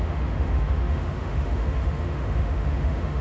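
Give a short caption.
Amtrak GE P42DC diesel-electric locomotive standing and running steadily: an even, deep diesel rumble from its V16 prime mover, with a faint steady whine above it.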